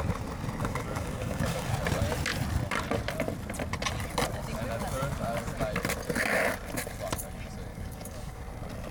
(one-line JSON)
{"title": "Tempelhof, Berlin, Deutschland - skater area", "date": "2015-07-26 20:25:00", "description": "Skater's area on the former Tempelhof airport\n(Sony PCM D50, DPA4060)", "latitude": "52.47", "longitude": "13.41", "altitude": "46", "timezone": "Europe/Berlin"}